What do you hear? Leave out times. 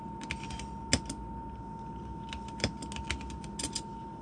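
Typing on a home-built 60% mechanical keyboard with Kailh Red switches, PBT DSA keycaps and a clear acrylic case.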